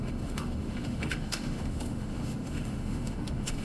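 A person chewing cheese-filled toast, with scattered small wet mouth clicks over a low steady hum.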